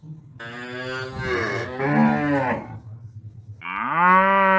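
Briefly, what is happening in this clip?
Cows and calves mooing.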